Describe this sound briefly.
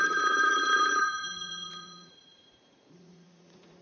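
Incoming-call ringtone from a Bluetooth-paired iPhone, sounding through the Festool SysRock job-site radio's speaker.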